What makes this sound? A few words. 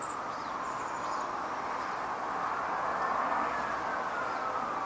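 siren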